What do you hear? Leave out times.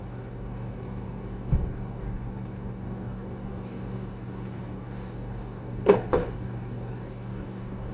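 Microwave oven running with a steady hum. A few scattered clinks and knocks.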